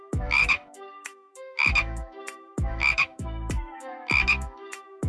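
A frog croaking: four loud croaks about a second and a quarter apart, with lower, falling sounds in between.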